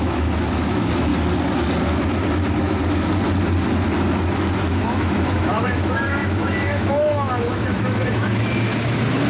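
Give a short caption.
A field of IMCA Modified dirt-track race cars with V8 engines: first running together in a low steady rumble at pace speed.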